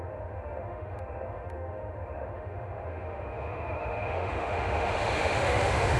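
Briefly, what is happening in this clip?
Jet airliner engines running: a deep rumble with a high whine, growing steadily louder as the plane comes closer.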